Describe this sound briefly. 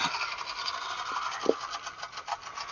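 Battery-powered toy train running around its plastic track: its small electric motor whirs steadily, with a run of light clicks from the wheels and track.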